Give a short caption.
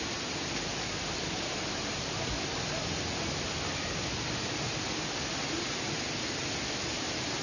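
Waterfall pouring down rocks: a steady, even rush of water that starts abruptly a moment in.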